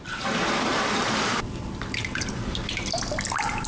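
Metal pitcher scooping liquid from the bottom of a plastic barrel: a swish of moving liquid for about a second and a half, then scattered drips and small splashes.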